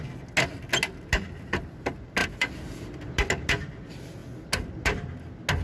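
Plastic wheel cover (hubcap) being pressed and knocked by hand onto a car wheel, a tight fit: about a dozen sharp clicks and knocks at irregular spacing.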